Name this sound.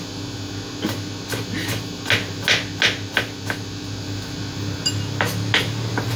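clicks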